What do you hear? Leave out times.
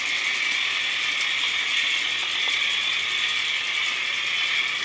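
Regner Lumber Jack live-steam locomotive running around a loop of garden-railway track: a fast, even mechanical chatter from its little engine and running gear over a steady hiss.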